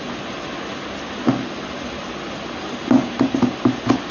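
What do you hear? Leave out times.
A metal spoon breaking up and crunching through dried, cracked clay chunks in a plastic tub. First a brief gritty rustle.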